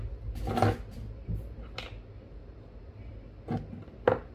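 A few light metallic clinks and clicks of small tools being handled on the repair bench, the sharpest near the end, over a steady low electrical hum.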